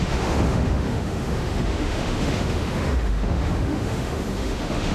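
Ocean surf breaking and churning against rocks, a steady rushing wash with a deep rumble underneath.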